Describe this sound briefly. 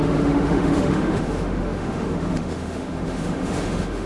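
Dennis Dart SLF single-deck bus heard from inside the passenger saloon, its diesel engine and drivetrain droning as it drives.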